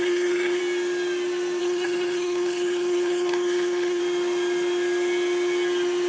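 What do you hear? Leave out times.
Rotary carpet-cleaning extraction head (Rotovac) working across carpet, with the steady whine of the cleaning machine's vacuum.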